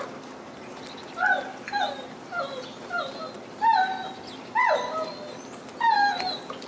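A pet dog whining in about ten short whimpers that rise and fall in pitch, louder in the second half.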